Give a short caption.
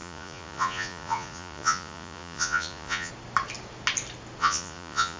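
Water dripping from a bathroom faucet into the sink basin.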